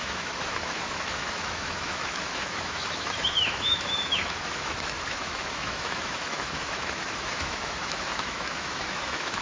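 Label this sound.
rain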